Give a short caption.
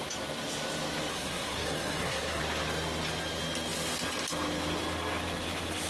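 Train running slowly out of a station as heard from the cab: a steady low hum from the locomotive, with a few sharp clicks as the wheels pass over points.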